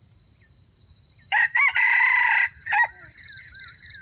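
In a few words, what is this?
rooster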